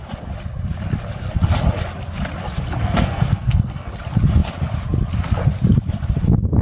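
Shallow muddy water splashing and sloshing as a person wades and scoops with a plastic bucket, in irregular bursts, under gusty wind rumbling on the microphone.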